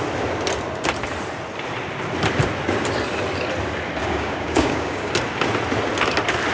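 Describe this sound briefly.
Foosball table in play: irregular sharp clacks and knocks as the ball is struck by the plastic players and the rods are slammed and spun, over a steady background noise.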